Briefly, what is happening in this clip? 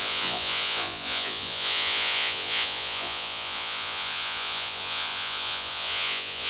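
Airbrush hissing as it sprays paint, the air flow flickering as the trigger is worked.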